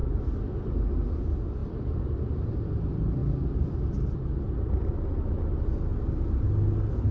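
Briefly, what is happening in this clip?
Car driving on a road.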